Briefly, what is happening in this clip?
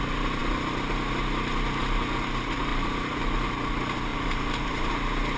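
Dirt bike engine running steadily under way on a rocky trail.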